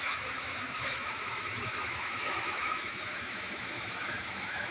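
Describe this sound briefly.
Steady outdoor ambience: a constant hiss with several high, unbroken tones held throughout.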